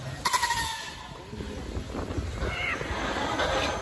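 An older Top Spin thrill ride creaking as its arms swing the gondola, with a short metallic squeal about half a second in over a low rumble from the ride.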